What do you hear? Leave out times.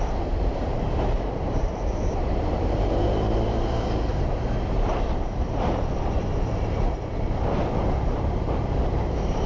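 Motor scooter riding along with steady wind and road rumble on the microphone. The engine note rises and falls a few times as the rider speeds up and slows.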